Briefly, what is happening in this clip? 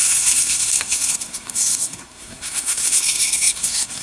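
A knife blade shaving thin layers off a bar of dry, crumbly soap, with a crunchy scraping sound.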